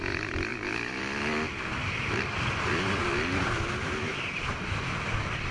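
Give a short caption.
Motocross bike engine racing over a dirt track, its revs rising and falling over and over through gear changes and throttle changes, with a few short knocks.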